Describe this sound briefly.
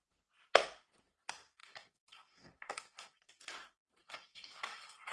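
Cardboard shipping box being torn open by hand. Bursts of ripping and crackling cardboard are broken by short quiet gaps and several sharp snaps.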